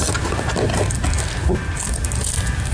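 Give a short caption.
Paper and cardboard packaging rustling and crinkling as items are taken out of a small box, with scattered light taps and clicks over a steady low hum.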